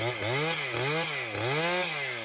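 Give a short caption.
A large professional two-stroke chainsaw cutting dense trembesi hardwood.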